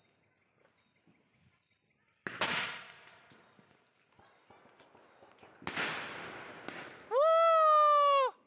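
Two aerial firework shells bursting about three and a half seconds apart, each sharp bang trailing off over a second or so. Near the end comes a loud, high, held tone lasting just over a second.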